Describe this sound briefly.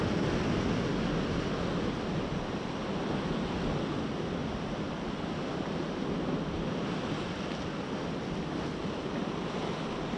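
Sea surf breaking and washing over rocks, a steady rush of waves with wind buffeting the microphone.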